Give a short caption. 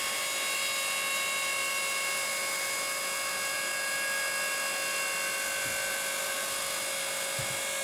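Electric log splitter running: its electric motor and hydraulic pump make a loud, steady whine as the ram pushes a log toward the splitting wedge.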